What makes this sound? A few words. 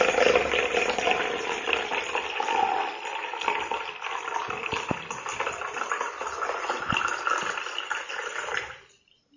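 pouring water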